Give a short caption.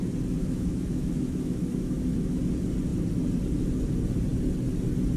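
Hitachi Big Drum Slim drum washing machine running, a steady low rumble with a hum from its motor and drum.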